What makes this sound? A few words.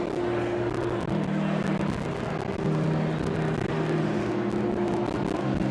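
organ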